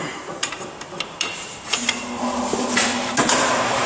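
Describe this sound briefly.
Steel pry bar and screwdriver clinking and knocking against the inner CV joint and transaxle case as the Toyota Tercel's drive axle is pried against its retaining C-clip: irregular sharp metal clicks.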